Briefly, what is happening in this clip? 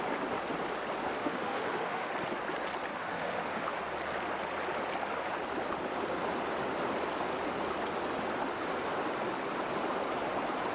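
Flowing river water rushing steadily, a continuous even wash.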